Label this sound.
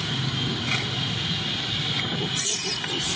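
monkey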